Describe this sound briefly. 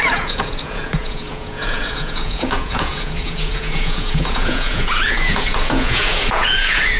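Newborn kitten giving a few short, high-pitched mews that rise and fall in pitch, with light knocks and rustles as the bowl it sits in is handled.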